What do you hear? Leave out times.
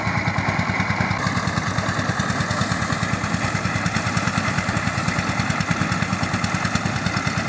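An engine running steadily with a fast, even chugging beat.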